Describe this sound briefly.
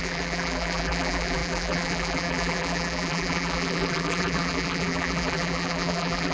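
Diesel engine of a 1998 M1078 LMTV cargo truck, a Caterpillar 3116 six-cylinder, idling steadily.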